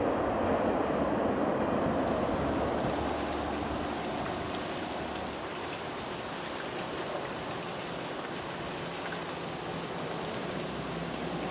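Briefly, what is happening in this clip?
A freight train rolling away, its steady rumble slowly fading.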